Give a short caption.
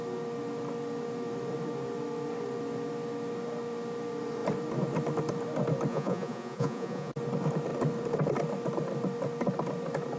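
Typing on a computer keyboard.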